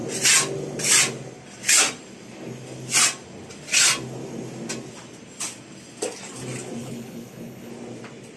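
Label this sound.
scraping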